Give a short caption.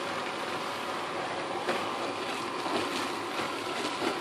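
Homemade dust-collector blower running steadily with a faint whine, its hose sucking wood shavings and sawdust off the floor, with chips clicking and rattling through the hose now and then.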